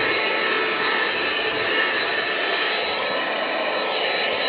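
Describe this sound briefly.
Ryobi One+ cordless vacuum switching on and running steadily with a high whine, vacuuming carpet.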